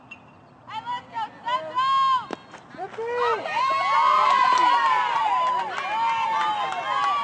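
A softball bat strikes the ball with a short sharp ping, putting it in play. About a second later many high-pitched voices break into overlapping yells and cheers, loudest around the middle.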